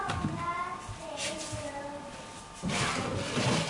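A child's voice, faint and distant, singing or calling from elsewhere in the house, with soft rustles and light knocks of groceries being put into a fridge about one and a half seconds in and again near the end.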